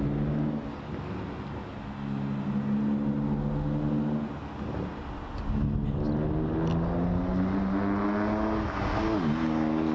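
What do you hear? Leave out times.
BMW 335i's twin-turbo inline-six, with mufflers and resonators deleted, accelerating hard along the road in two separate runs. The exhaust note climbs in pitch as it pulls, and each run ends with a quick drop in pitch as the car passes close by.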